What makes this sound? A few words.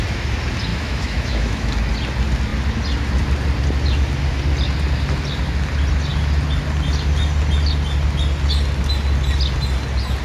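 birds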